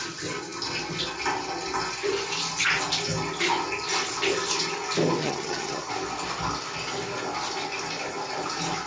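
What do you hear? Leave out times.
Water running and splashing in a bathtub.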